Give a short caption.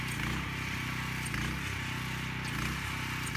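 A small motor or engine running with a steady low hum.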